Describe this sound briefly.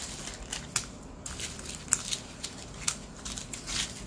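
Small plastic zip-lock bags of diamond painting drills being handled and sorted on a table: scattered crinkling of thin plastic and small clicks of the resin drills shifting inside the bags.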